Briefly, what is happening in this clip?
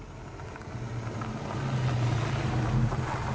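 A car engine runs with a steady low hum under wind-like noise, fading in from silence.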